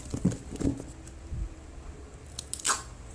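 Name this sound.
packing tape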